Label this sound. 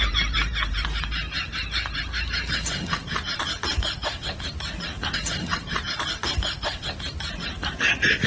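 laughter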